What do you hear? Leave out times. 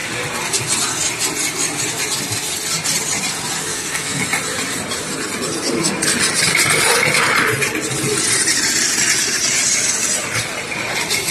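Battery-powered toy train, a model of the Osaka Metro 400 series, running on blue plastic track.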